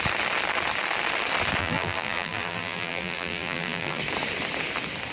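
Hot oil in a wok sizzling and crackling as banana fritters fry. It is loudest about a second in, then slowly eases.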